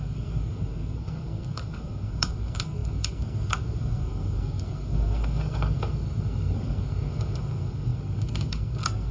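Mechanical keyboard (FL Esports MK870) keys clacking: scattered single clicks, then a fast run of keystrokes starting just before the end. A steady low hum sits underneath.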